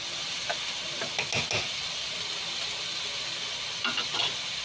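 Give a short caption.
Spatula scraping and clacking against a frying pan as sliced bitter gourd is stirred into sautéed tomatoes, over a steady sizzle.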